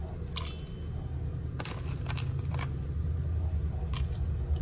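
Whole spices being handled and dropped into a steel mixer-grinder jar: about five short, light clicks and taps spread through, over a steady low hum.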